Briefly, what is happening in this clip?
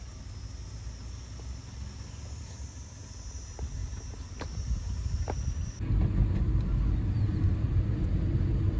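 A steady high insect drone over a low rumble, with a few faint clicks.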